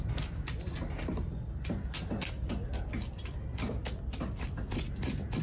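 Knife scraping the large scales off a parrotfish on a wooden block: a quick, irregular run of sharp clicks and scrapes, about three a second.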